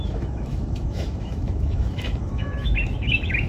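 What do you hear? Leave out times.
Small birds chirping: a few single chirps.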